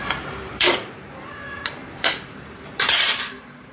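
A hen's egg knocked sharply against the rim of a glass bowl, twice, then a short crunching crackle as the shell breaks open.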